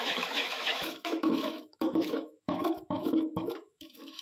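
Wet sloshing of homemade soap batter (waste flour, oil and caustic soda) being stirred in an aluminium pot. A dense wash of sound comes first, then short irregular scraping strokes that fade out near the end.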